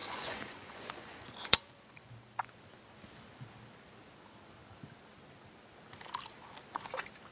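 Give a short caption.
Scattered small splashes and clicks of a topwater bass plug being twitched across a still pond surface.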